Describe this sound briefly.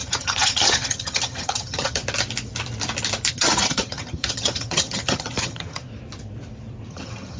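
Foil Pokémon booster pack being crinkled and torn open, with cards rustling as they are handled.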